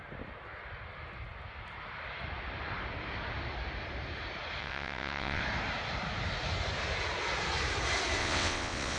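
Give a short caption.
Boeing C-17A Globemaster III's four turbofan engines on landing approach, passing low overhead.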